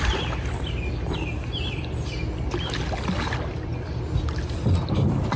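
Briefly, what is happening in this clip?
Paddle strokes splashing in lake water as a stand-up paddleboard is paddled in to the bank, over a steady low background rumble.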